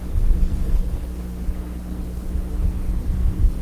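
Room tone: a low, steady electrical-sounding hum with faint hiss and no other distinct sound.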